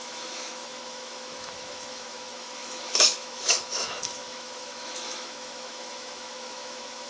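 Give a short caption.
Soldering lamp wires: faint scattered ticks of wire and soldering iron being handled over a steady hum.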